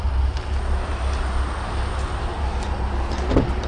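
Steady low outdoor rumble, with one sharp thump near the end as the car's door is opened.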